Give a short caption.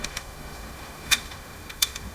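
Light, scattered clicks and ticks of wires and small metal parts being handled as the wires are fed back through the plasma cutter's front-panel connector hole.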